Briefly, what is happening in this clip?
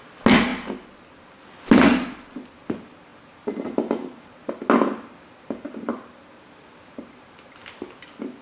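Nike Air Max 90 sneaker soles stomping on and crushing the pieces of a small plastic-and-metal toy truck against a board: a series of sharp crunching impacts.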